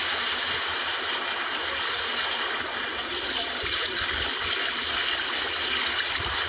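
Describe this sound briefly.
Steady wash of sea water lapping against shoreline rocks, with faint low rumbles mixed in.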